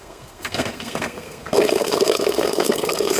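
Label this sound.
running water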